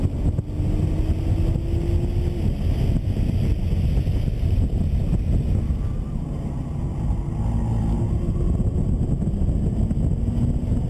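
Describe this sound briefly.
Nissan GT-R's twin-turbo V6 heard from inside the cabin on track, accelerating hard through the gears: the engine note climbs, drops at each upshift and climbs again, several times. Heavy road and tyre noise runs underneath.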